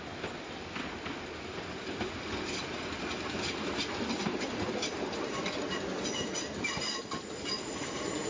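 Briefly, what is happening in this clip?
Merseyrail electric multiple-unit train running at the platform, its wheels rumbling steadily and clicking over the rail joints.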